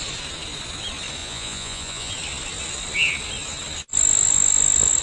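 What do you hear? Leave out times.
Steady high-pitched insect trilling.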